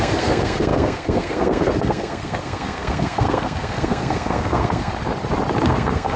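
Wind buffeting the microphone in uneven gusts over the wash of surf breaking on a beach, the gusts peaking about a second or two in and again near the end.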